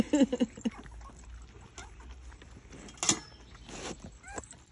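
Dogs eating raw minced food from a stainless steel bowl: soft wet chewing and licking noises, with a sharp knock about three seconds in and a brief high squeak from a puppy near the end.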